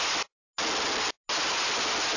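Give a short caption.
A dense, continuous barrage of festival fireworks and firecrackers, very loud and overloading the recording.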